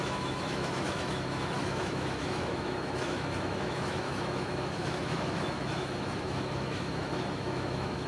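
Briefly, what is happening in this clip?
Arrow looping roller coaster train on its chain lift hill: a steady mechanical running noise with a low hum.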